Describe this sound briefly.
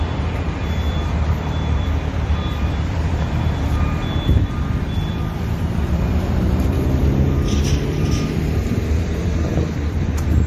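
Downtown street traffic at an intersection: a steady rumble of passing cars.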